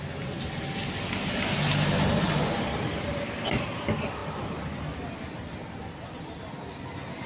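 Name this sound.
traffic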